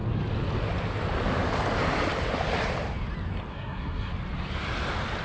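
Lake Michigan waves washing up on a sand beach, the hiss of surf swelling about one and a half seconds in and again near the end. Wind rumbles on the microphone throughout.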